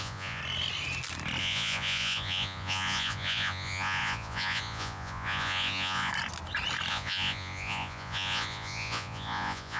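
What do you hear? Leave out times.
Young grey crowned cranes pecking grain from a plastic bucket.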